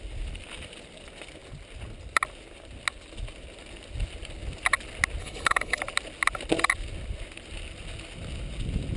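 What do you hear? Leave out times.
Mountain bike riding fast down a dirt singletrack, heard from a helmet-mounted camera: wind buffeting the microphone and tyres on dirt make a low rumble that swells and fades.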